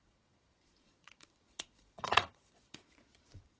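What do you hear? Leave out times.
Scattered sharp clicks and taps of alcohol markers and small craft tools being handled and set down on a craft mat.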